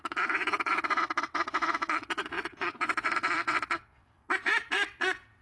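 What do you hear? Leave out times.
A homemade duck call blown to imitate a duck: a run of short quacks.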